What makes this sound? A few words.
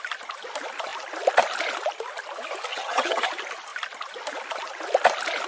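lake waves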